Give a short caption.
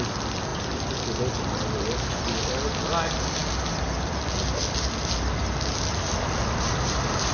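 Water from a hose spraying and splattering onto wet concrete: a steady hiss with crackling spatter, under faint distant voices.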